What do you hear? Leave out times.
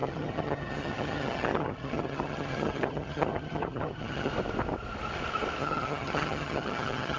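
Motorcycle riding with wind buffeting the bike-mounted camera's microphone, over the steady rumble of engine and tyres.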